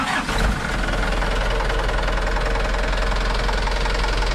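Light truck's turbocharged diesel engine starting up: it catches abruptly, runs rough for under a second, then settles into a steady, even idle.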